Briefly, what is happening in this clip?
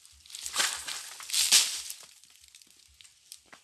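Dry coconut palm fronds rustling and scraping as a long wooden pole is pushed among them toward a bunch of coconuts.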